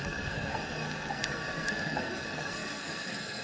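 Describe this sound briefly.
Underwater ambience as picked up by an action camera in its waterproof housing.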